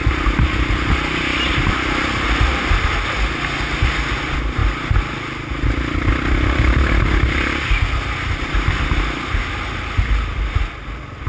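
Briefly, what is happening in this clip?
Honda ATC350X's single-cylinder four-stroke engine running under way on a snowy trail, the throttle rising and falling.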